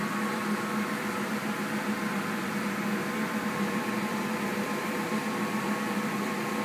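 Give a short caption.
Steady hum and rush of air from a paint spray booth's ventilation, with a faint whine that wavers slightly in pitch.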